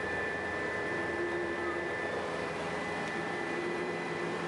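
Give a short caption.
Helicopter cabin noise in flight: the steady drone of the engine and rotors heard from inside, with a constant high whine over it.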